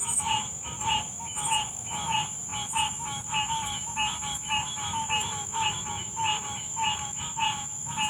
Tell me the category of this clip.
Sound effects > Animals